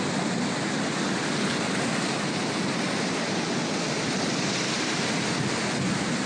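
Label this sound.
ocean surf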